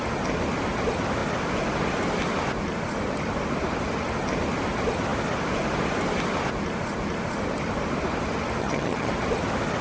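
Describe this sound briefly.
Steady rush of flowing water from a rocky stream and waterfall, broken by two abrupt cuts: louder for a stretch after the first, and after a short silent gap, quieter.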